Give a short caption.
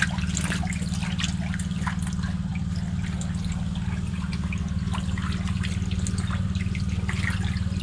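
Water in a small tarp-lined fish pond trickling and dripping with light splashes, over a steady low hum. A few sharp ticks stand out.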